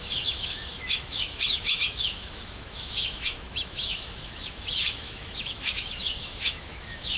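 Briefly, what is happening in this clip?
Barn swallow twittering: a run of short, quick chirps through the whole stretch, over a steady high-pitched whine.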